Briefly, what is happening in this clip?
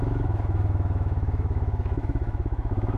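The 411 cc single-cylinder engine of a 2020 Royal Enfield Himalayan motorcycle running under way.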